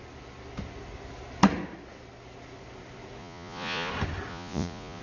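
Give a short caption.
A series of sharp knocks and taps as a melamine cabinet box is handled and set down on a wooden table.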